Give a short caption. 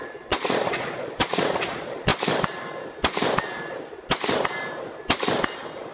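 Semi-automatic gunshots from a custom AK-pattern rifle fitted with a BattleComp muzzle brake.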